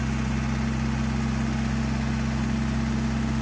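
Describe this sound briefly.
John Deere 450's diesel engine idling steadily.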